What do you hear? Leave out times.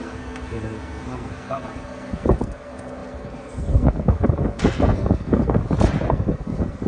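Steady low hum.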